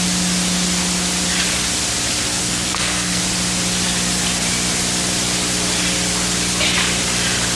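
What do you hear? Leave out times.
Steady hiss with a low hum, the background noise of an old videotape recording, with a few faint knocks.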